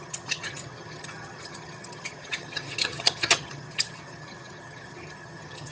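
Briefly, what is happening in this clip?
A few light clicks and knocks.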